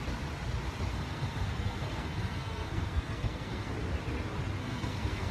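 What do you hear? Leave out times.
Steady low rumble of outdoor street noise.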